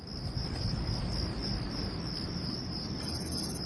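Insects chirring steadily in a high, unbroken band, over a low rumble of background ambience. The sound fades in at the start, and a brief higher trill comes in about three seconds in.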